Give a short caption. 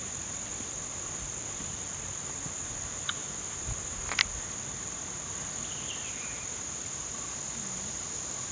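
Steady high-pitched chorus of insects droning without a break.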